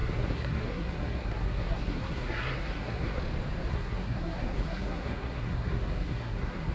Taoyuan Station - Environmental Noise
Square in front of the station, The air-conditioned department stores noise, Traffic Noise, Sony PCM D50 + Soundman OKM II
Taoyuan County, Taiwan, 12 August, 13:25